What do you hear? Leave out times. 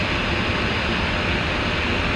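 Steady background hiss with a faint constant hum.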